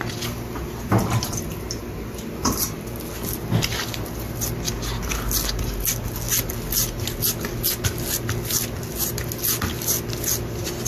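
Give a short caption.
Banana leaf crinkling and rustling as hands fold and smooth it, with soft pats of fingers pressing damp rice dough flat on the leaf.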